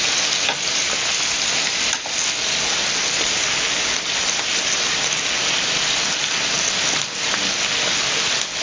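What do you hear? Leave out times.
Pork belly and other meats sizzling steadily on a hot griddle, with a few sharp clicks of metal tongs and scissors against the griddle as the meat is cut.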